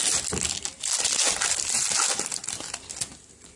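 Foil wrapper of a baseball card pack crinkling and tearing as the pack is opened by hand, a dense crackle that dies away about three seconds in.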